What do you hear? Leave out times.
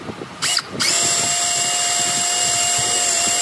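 Cordless drill with a spade bit boring into a wooden beam.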